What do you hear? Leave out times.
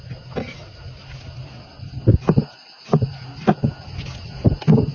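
Meat cleaver chopping chillies, garlic and lemongrass on a thick wooden chopping block.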